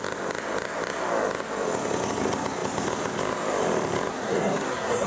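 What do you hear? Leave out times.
JOBU Junior Super chainsaw's 93 cc two-stroke engine running, its speed rising and falling with the throttle.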